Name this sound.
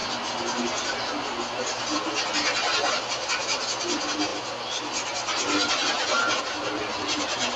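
paintbrush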